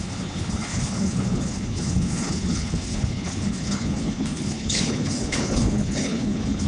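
Rake of passenger coaches rolling slowly past with a steady low rumble, and a few clanks from the wheels around four and a half seconds in.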